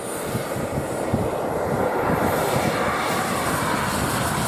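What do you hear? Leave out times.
Model jet's turbine engine at takeoff power.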